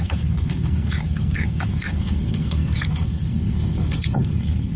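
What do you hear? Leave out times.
Close-up mouth sounds of a person eating kuy teav noodle soup with chopsticks: chewing and wet smacking, with many short clicks scattered throughout.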